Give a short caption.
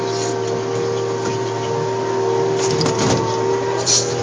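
Tigercat 724E feller buncher's diesel engine and hydraulics running steadily with a constant whine, heard from inside the cab.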